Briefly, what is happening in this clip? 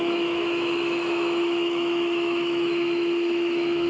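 Yeedi Vac Max robot vacuum running, its suction fan giving a steady whine over an even rushing hiss.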